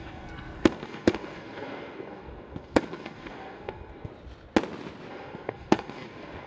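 Pyro King 'Party Animal' 200-gram, 12-shot firework cake firing: six sharp bangs, irregularly spaced and up to about two seconds apart, with fainter pops between.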